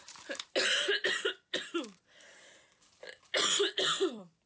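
A woman coughing in two bouts of several coughs each, about a second in and again after three and a half seconds; she is getting over a cold.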